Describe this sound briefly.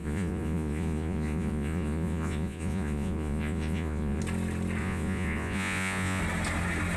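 Sewer suction machine running steadily, its engine-driven vacuum pump pulling water up a suction hose from a sewer gully.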